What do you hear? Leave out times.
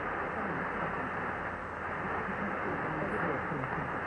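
Weak shortwave AM signal from Radio Congo on 6115 kHz through a Kenwood TS-2000 receiver: a voice faintly heard under steady static and hiss. The audio is muffled and narrow.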